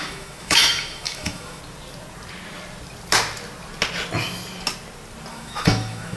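Tableware clinking and knocking as food is taken from a stainless steel bowl by hand: three sharp knocks about half a second in, midway and near the end, with lighter ticks between.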